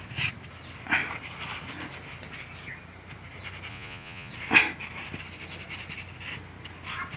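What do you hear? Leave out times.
Soft, scattered taps as flour is scooped with a plastic bowl into a steel plate.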